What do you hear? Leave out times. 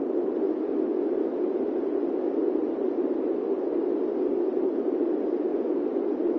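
Steady fan noise: an even, unchanging rushing hiss, dull in tone, with no rhythm or breaks.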